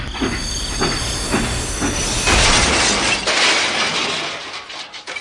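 Train clacking rhythmically over the rails about twice a second, then a loud hiss about two and a half seconds in that slowly fades away.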